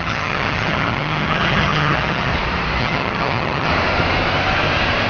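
City street traffic noise: a motor vehicle's engine humming close by over steady road noise.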